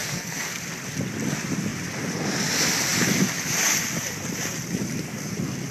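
Wind buffeting the microphone over open sea, with waves washing against a boat. It swells and eases, louder around the middle.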